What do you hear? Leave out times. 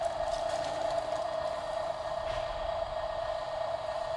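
Small electric motor and gearbox of a remote-control toy truck whirring steadily at one even pitch.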